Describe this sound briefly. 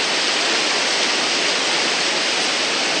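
Loud, steady rush of whitewater from a standing river wave in rapids.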